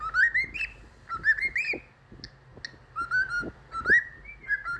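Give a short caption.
Cockatiel whistling: a string of short rising whistles with sharp chirps between them.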